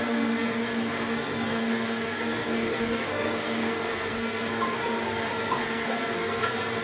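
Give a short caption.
CDC 9-track tape drive running with its rebuilt air pump on: a steady whir of moving air with a constant low hum.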